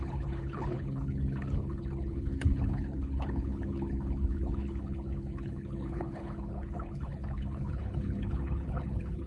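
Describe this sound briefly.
Water trickling and lapping against the hull of a Hewes 18 Redfisher flats boat moving slowly over calm water, over a steady low mechanical hum.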